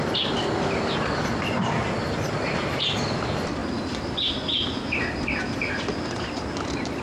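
Small birds chirping now and then over a faint, steady outdoor background, with a quick run of short chirps stepping down in pitch about five and a half seconds in. A single soft thump about one and a half seconds in.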